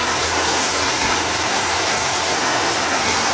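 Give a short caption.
Light aircraft's piston engine and propeller running steadily, heard from inside the cabin in the climb just after takeoff.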